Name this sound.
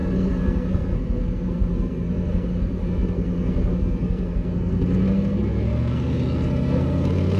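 car engine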